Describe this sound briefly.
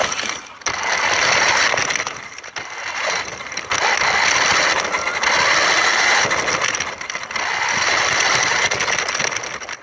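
Toy Dodge RC car's electric motor and gears whirring as it drives, in long spells broken by several short stops where the motor cuts out.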